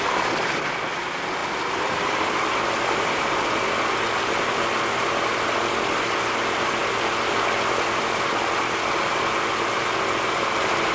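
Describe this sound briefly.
X'Air microlight's engine and propeller running at high power in a static rpm test, with a strong rush of propeller air over the engine note.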